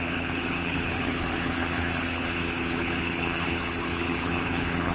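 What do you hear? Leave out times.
Gyrocopter's Subaru EA-81 flat-four engine driving a Warp Drive propeller through an NSI gearbox, running steadily in cruise flight.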